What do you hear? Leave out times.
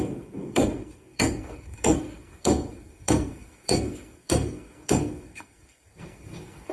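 Hammer blows on a building site.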